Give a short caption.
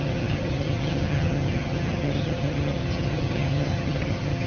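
Steady outdoor ambience: a low hum with a faint high insect trill, a few short bird chirps, and three dull low bumps spread through.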